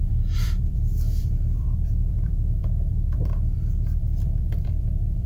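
Twin-turbo V6 of a Mercedes-AMG GLE 43 idling steadily in Sport+ mode, heard from inside the cabin, with a few faint clicks and rubs over it.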